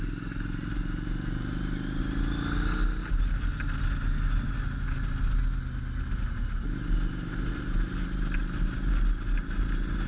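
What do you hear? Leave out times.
Cruiser motorcycle engine pulling away.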